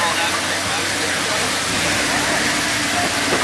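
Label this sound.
car engine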